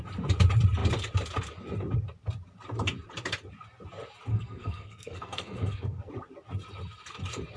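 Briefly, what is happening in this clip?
Wind buffeting the microphone in uneven gusts, with scattered knocks and clatter on the boat.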